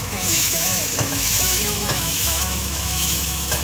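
Spice paste with lemongrass sizzling in a hot wok as it is stirred and scraped around with a silicone spatula.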